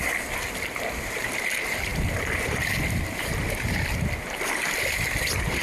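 River water running steadily, with gusts of wind buffeting the microphone.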